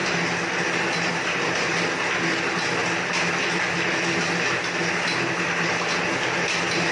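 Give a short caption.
Elliptical cross trainer in steady use: the flywheel runs with a continuous mechanical whir and light clicks from the moving arms and pedals.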